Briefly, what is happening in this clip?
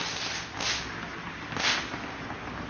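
Short spurts of hissing, five in all.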